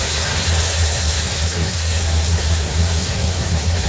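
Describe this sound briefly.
Tofu sizzling as it fries in oil in a wok over a gas flame.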